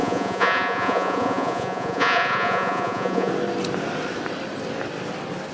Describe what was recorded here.
gong wat sangwet witsayaram bangkok